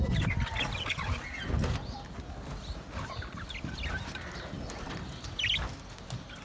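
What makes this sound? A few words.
budgerigar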